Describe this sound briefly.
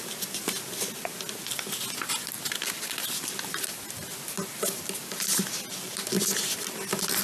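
Origami paper rustling and crackling as it is folded and creased by hand, in soft irregular crinkles and small sharp crackles while fingers press folds flat.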